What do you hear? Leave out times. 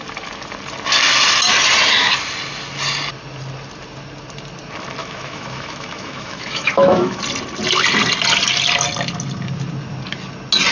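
Kitchen handling sounds at a stainless steel cooking pot.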